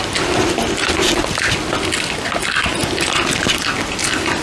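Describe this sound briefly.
Kai Ken dog chewing a Purina Dentalife dental chew: loud munching.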